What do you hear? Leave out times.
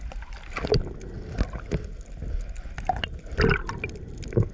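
Seawater sloshing and gurgling around a camera at the surface, with irregular splashes and crackling clicks as it dips in and out of the water.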